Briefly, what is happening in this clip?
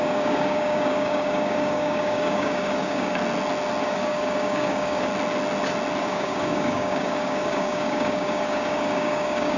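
Drill press running steadily, its bit cutting into a small steel block held in a machine vise.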